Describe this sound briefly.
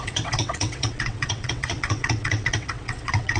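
Wooden chopsticks beating eggs in a glass bowl.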